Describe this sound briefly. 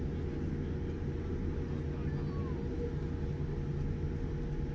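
Boeing 787-9 cabin noise while taxiing: a steady low rumble from the idling Rolls-Royce Trent 1000 jet engines and the airliner rolling on the taxiway, with a constant hum. Faint passenger voices sit underneath.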